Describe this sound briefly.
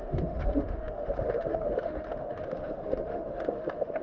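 Water heard underwater through the camera's housing: a muffled, dull rushing and gurgling as the diver swims, with faint crackling.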